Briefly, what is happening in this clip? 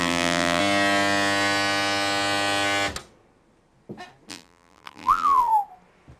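Two microwave oven transformers of a homemade arc welder buzzing loudly under heavy load, the electrode leads shorted through a bicycle spoke in tap water.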